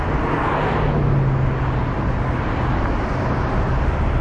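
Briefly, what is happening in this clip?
Road noise from a car driving through town traffic: a steady rumble of tyres and engine, with a few passing vehicles swelling up and fading.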